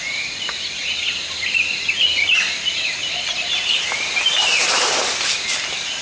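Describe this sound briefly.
A chorus of many small forest birds, chirping and twittering continuously.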